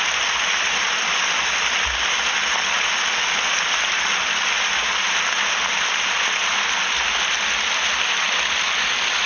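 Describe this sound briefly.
Loud, steady rush of water pouring through a brick culvert at a canal lock. It cuts in and out abruptly.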